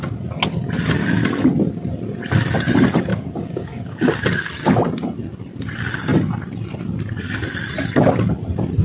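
A spinning reel cranked in short bursts about every second and a half while a hooked fish pulls the rod hard over, over a steady low rumble of water and wind.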